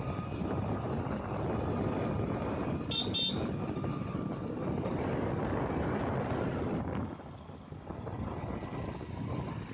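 Wind rushing over the microphone and a motorcycle engine running while riding, with two short horn toots about three seconds in.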